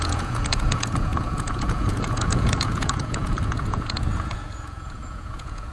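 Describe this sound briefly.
Motorcycle engine running at low speed in slow traffic, with scattered light ticks of raindrops hitting the camera.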